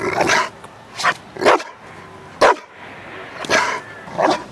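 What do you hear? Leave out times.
A Rottweiler barking on command.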